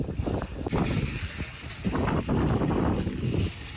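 Strong wind buffeting the phone's microphone in loud, uneven gusts, easing a little near the end.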